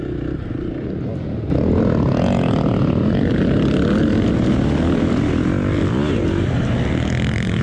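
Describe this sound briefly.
Off-road dirt bike engine under hard riding.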